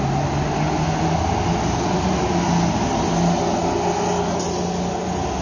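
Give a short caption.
Busy street traffic: bus and car engines idling and creeping in stop-and-go traffic.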